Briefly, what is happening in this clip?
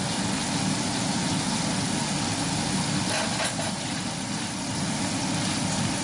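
Thin-sliced beef sizzling as it fries in a nonstick pan, with a few sharp clicks and scrapes of metal tongs turning the meat.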